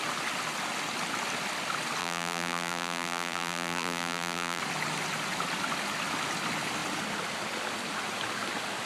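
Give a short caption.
Shallow stream running over rocks, a steady rush of water with no let-up.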